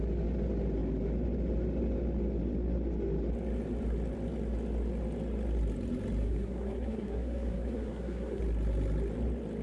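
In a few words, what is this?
motorcycle engine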